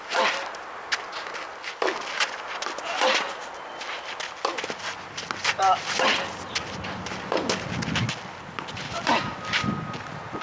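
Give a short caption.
Tennis ball struck with rackets in a rally on a hard court.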